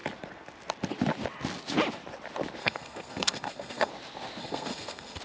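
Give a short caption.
Bicycle rolling over wet pavement and brick paving: steady tyre noise with frequent irregular rattling clicks.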